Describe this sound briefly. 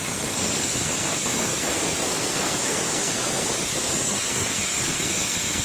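Gas burner flame of a glass-blowing lathe running steadily on the glass turning in the chucks, a continuous rushing noise.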